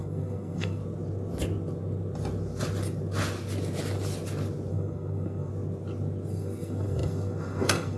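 Toast handled and torn by hand, giving scattered light crackles and crunches of the crust, the sharpest about seven and a half seconds in, over a steady low hum.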